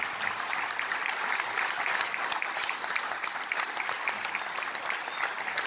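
A large crowd applauding: many people clapping in a dense, steady patter.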